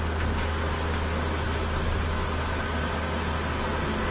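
Steady hum inside the cabin of a small battery-electric self-driving shuttle bus (EasyMile EZ10), its air conditioning running, as the bus creeps backwards under manual joystick control.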